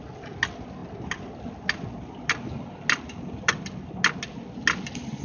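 Turn-signal indicator clicking steadily, about one and a half clicks a second, inside a pickup's cab, over the steady low noise of the engine and tyres on the road.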